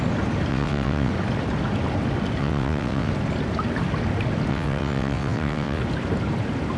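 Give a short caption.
Shallow rocky stream running over stones and small drops.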